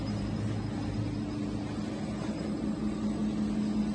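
FS SHARK N1100 inspection machine running, a steady mechanical hum from its motors and belt transport with a low drone underneath that grows a little stronger near the end.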